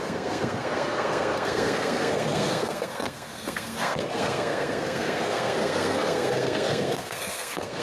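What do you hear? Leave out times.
Skateboard wheels rolling steadily over a smooth concrete skatepark surface.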